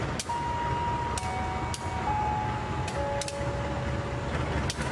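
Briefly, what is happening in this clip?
GE CC 203 diesel-electric locomotive arriving slowly with its train, its engine rumble growing louder as it nears.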